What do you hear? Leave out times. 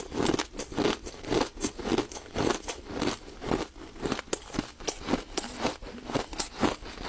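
Frosty ice chunks bitten and chewed right at the microphone: a continuous run of sharp, quick crunches.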